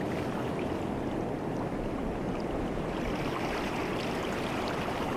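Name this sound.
ambient noise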